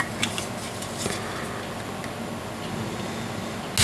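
A few faint clicks and light scrapes, then one sharp loud click near the end, as a spudger is worked into the seam of a small USB wall charger's plastic case.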